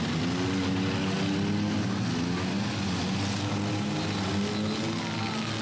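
Demolition derby cars' engines running and revving together, several pitches rising and falling at once over a dense wash of engine and exhaust noise.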